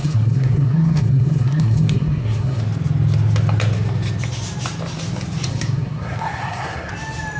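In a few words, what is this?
paper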